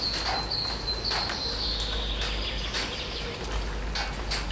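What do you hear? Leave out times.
Kittens eating from small plastic food trays.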